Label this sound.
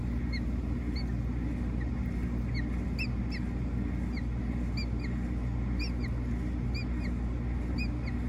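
hum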